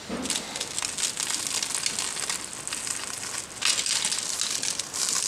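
Crunchy panko crust of a deep-fried Korean corn dog crackling as it is squeezed and pulled apart by hand. The crunch comes in several irregular spells, the loudest about three and a half seconds in.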